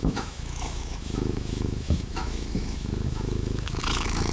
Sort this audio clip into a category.
Sound effects > Animals